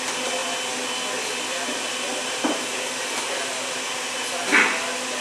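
Steady whirring hiss with a faint hum, as from a fan or small motor running. Two brief sounds break in, about two and a half and five seconds in, the second louder.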